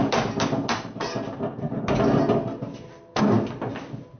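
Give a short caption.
Clay being wedged by hand on a wedging board.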